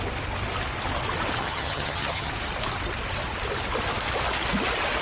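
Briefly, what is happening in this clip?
Continuous ambience of shallow water lapping and trickling, swelling louder a few times, with small scattered splashy ticks.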